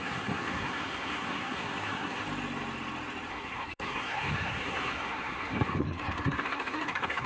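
Massey Ferguson 241 DI tractor's three-cylinder diesel engine running under load with a trolley hitched and its rear wheels dug into sand. It runs steadily at first, drops out for an instant about three and a half seconds in, then comes back as a rough, rhythmic chugging.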